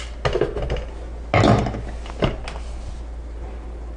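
A few short, sharp knocks of plastic on plastic as the bean hopper of a Breville Barista Pro's grinder is closed with its lid and the dosing cup is set down. The loudest knock comes about one and a half seconds in. The last of the poured beans rattle briefly at the very start.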